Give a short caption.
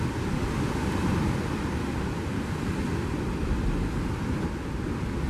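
Heavy ocean surf surging and churning in a narrow rock chasm below the cliffs, a loud steady wash of breaking water, with wind buffeting the microphone.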